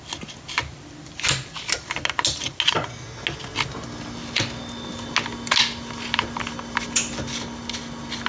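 Scattered small clicks and taps of metal and plastic parts as a kitchen faucet's pull-down spray head is fitted back together by hand, two sharper clicks standing out. A faint steady hum comes in about four seconds in.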